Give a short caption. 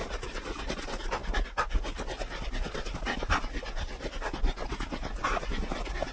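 Footsteps crunching through snow at a steady walking pace, with hard breathing close by.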